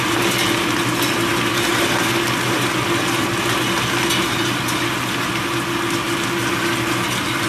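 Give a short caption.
Rain falling steadily, an even rushing noise with a low hum underneath.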